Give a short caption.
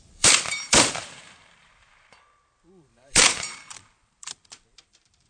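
Scoped rifle fired from a bipod at a shooting bench.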